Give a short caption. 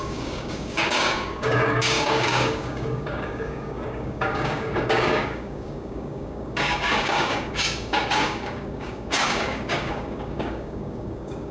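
Stainless steel brewing parts, the Anvil Foundry's malt pipe and its perforated plate, clanking and scraping as they are handled and fitted together. The clanks come in clusters with short metallic ringing.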